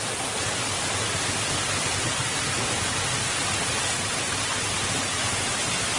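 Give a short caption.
Small mountain waterfall: a steady rushing of water spilling down a rock channel into a pool.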